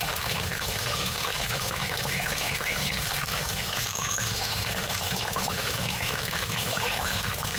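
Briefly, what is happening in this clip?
Shallow water in a drainage ditch trickling steadily over stones, fed by a small cascade spilling from an opening in the bank: a continuous babble full of fine splashes.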